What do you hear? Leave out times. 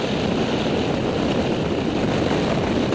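Dirt bike engine idling steadily.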